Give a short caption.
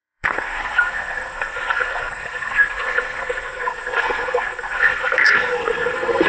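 Indoor pool ambience with a swimmer's freestyle splashing.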